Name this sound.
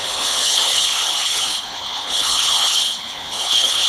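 stone rasping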